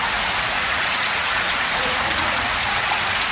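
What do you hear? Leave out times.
A steady, even hiss with a few faint clicks.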